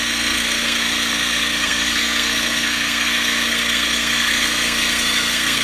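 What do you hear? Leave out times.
Norwood LumberMate portable bandsaw mill running steadily, its engine driving the band blade as it saws lengthwise through a log.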